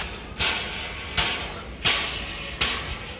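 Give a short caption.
Steam locomotive moving off slowly.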